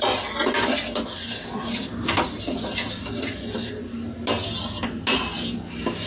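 Metal spoon stirring boiling milk in a stainless-steel pot, knocking against the side of the pot every second or two with sharp metallic clinks.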